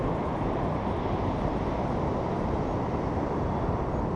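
Steady rumble of ocean surf on the beach, with wind on the microphone, even and unbroken with no distinct events.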